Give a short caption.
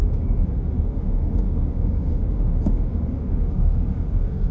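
Steady low rumble of a moving car heard from inside the cabin: tyre and road noise with engine hum, holding even throughout.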